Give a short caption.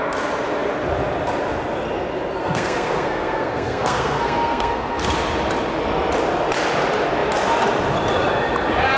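Overlapping chatter of many people in a large sports hall, with frequent sharp cracks of badminton rackets striking shuttlecocks on the surrounding courts, coming at irregular intervals.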